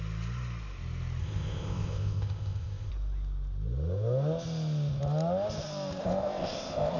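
A car engine running low and unevenly, then revved several times from about halfway through, its pitch rising sharply and falling back with each rev.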